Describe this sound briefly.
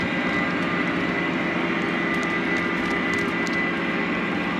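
A Lionel Legacy O-gauge model freight train rolling past on three-rail track: a steady running rumble of wheels and motors with a thin steady whine, fading slightly as the train moves away.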